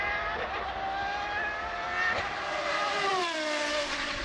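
McLaren Solus GT's Judd-derived 5.2-litre naturally aspirated V10 running at high revs as the car comes up the track, the note falling in pitch about three seconds in as it goes past.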